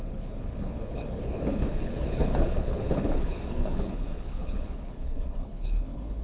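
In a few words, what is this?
train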